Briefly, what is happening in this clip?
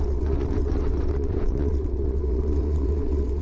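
Steady wind rush on a bicycle-mounted camera's microphone during a group road ride at speed, with the rolling noise of road-bike tyres on asphalt, loud and unbroken.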